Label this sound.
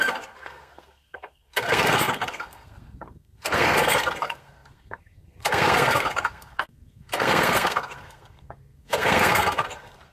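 snowblower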